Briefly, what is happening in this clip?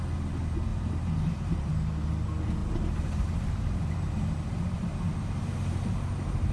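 Tow truck engine running steadily as the truck drives slowly, heard from inside the cab.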